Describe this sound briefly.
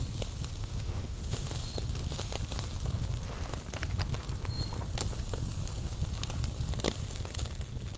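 Wood fire crackling with frequent sharp pops.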